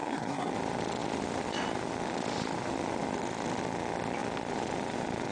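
Sleeping tabby kittens purring steadily at close range, a continuous unbroken drone that the title likens to airplane engines.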